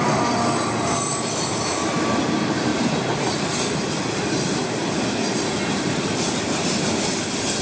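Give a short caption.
A Florida East Coast Railway freight train loaded with rock.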